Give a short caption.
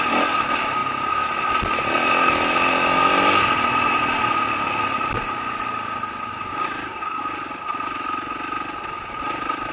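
Dirt bike engine running under way.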